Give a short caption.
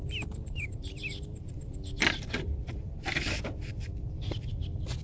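Ducklings peeping in short, soft chirps.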